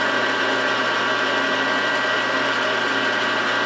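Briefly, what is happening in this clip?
Milling machine running steadily with a boring head on the spindle, boring out a hole in a metal base casting. The sound is a constant mechanical whine with several steady high tones and does not change through the cut.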